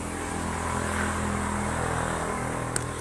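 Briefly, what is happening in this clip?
A steady low engine hum.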